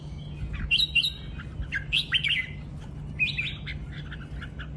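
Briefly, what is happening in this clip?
Caged red-whiskered bulbuls singing.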